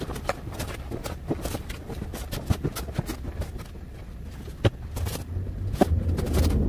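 Cardboard boxes being set down and stacked, with scattered soft knocks and taps and footsteps, and one sharper knock about four and a half seconds in. A low rumble builds near the end.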